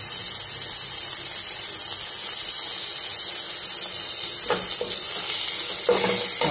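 Sliced beef and chicken frying in hot oil with onion in a large metal pot, a steady sizzle. A metal spatula clicks against the pan a few times near the end as the meat is stirred.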